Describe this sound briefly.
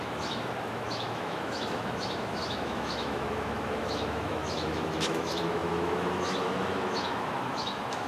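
Norfolk Southern freight train's diesel locomotives running as a steady low rumble.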